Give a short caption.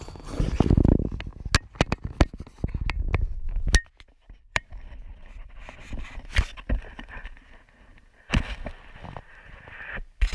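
Handling noise from an action camera in its plastic housing being fitted and strapped on: irregular clicks, knocks and scraping rubs against the camera.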